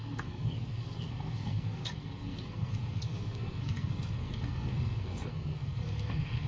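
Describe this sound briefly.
People eating rice and curry by hand from steel plates: chewing, with soft squishing and scattered small clicks of fingers against the plates, over a steady low hum.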